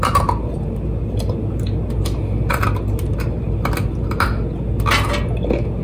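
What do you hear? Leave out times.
Graham cracker being bitten and chewed with the mouth close to the microphone: a scatter of short, irregular crunches.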